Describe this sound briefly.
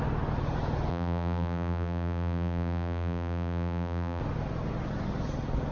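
Car driving along a city street: a steady low engine hum under tyre and road noise.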